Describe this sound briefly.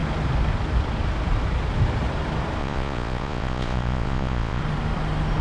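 Road traffic noise close behind a London TX4 black cab standing at a red light.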